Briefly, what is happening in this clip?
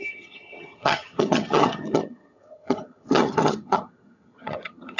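Conveyor impact bar being set into the metal frame of a slider/impact bed: several clusters of sharp clanks and rattles as it is lowered and shifted into place.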